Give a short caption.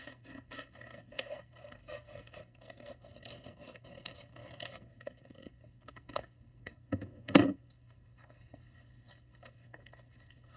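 Paper and card being handled on a desk: rustling, sliding and scraping, with several sharp taps as things are put down. A faint low hum runs underneath.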